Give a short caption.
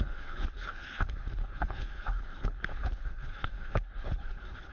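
Whitewater rapids rushing around an inflatable raft as the crew paddles through, with water and wind buffeting the raft-mounted camera's microphone.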